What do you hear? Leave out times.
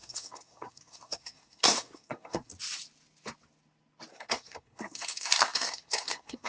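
Trading card packs and box packaging being torn open and crinkled by hand, in irregular bursts with short pauses between them.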